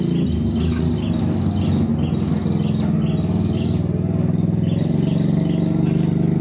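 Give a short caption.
A motor engine running steadily with a loud low drone.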